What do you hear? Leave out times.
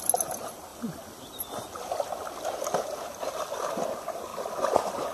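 Shallow river water trickling over gravel, with light irregular splashing from dogs wading in the shallows.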